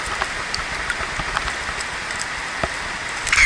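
Steady rush of water flowing over a shallow stream riffle, with a few small clicks, and a short sharp noise near the end that is the loudest sound.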